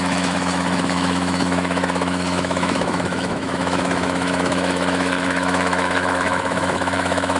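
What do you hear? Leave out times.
Safari 500 experimental light helicopter hovering low, its piston engine and main and tail rotors running steadily with a deep, even hum.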